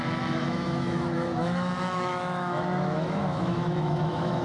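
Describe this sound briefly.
Engines of a pack of banger racing cars running hard as they race past, several at once at different pitches, each rising and falling as they accelerate and lift off.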